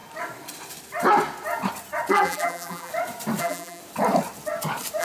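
Giant Schnauzer barking in a rapid series of short barks, the two loudest about a second in and a second later. It is a guarding dog's defensive barking at a stranger approaching the fence line.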